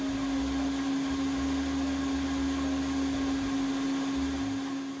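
Bosch stand mixer's electric motor running at a steady speed while beating cake batter in its bowl: a loud, even hum over a low rumble.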